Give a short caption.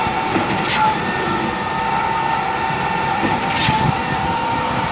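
Truck-mounted concrete pump running steadily during a roof slab pour.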